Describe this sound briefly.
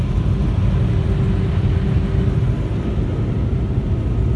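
Automatic car wash tunnel heard from inside the car: spray water hissing and splashing on the glass.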